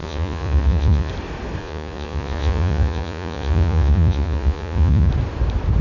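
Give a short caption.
Wind buffeting the microphone in irregular gusts, with a steady wash of surf from the beach underneath.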